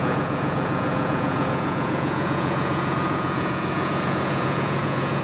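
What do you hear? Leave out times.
Diesel engine of an older White Freightliner cabover semi-tractor idling steadily.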